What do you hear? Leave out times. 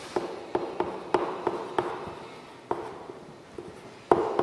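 Writing on a classroom board.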